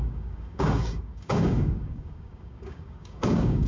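Gunshots at an indoor shooting range: three loud reports, about 0.8 s, 1.5 s and 3.2 s in, each with a short echoing tail, and a couple of fainter shots between them.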